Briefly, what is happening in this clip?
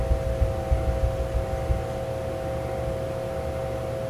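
Carbon-steel yanagiba blade stroked back and forth on a wet waterstone in quick, regular sharpening strokes, with a steady multi-tone hum underneath.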